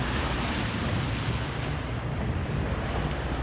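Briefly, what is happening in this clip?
Steady rush of wind buffeting the microphone over moving water, as the boat runs along with dolphins surfacing beside it; no distinct events stand out.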